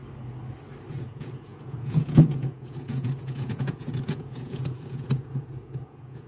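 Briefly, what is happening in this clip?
Fingers digging into and squeezing soft freezer frost, giving crunching and crackling with a few sharp cracks.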